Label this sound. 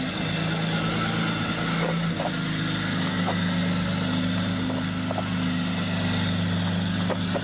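car engine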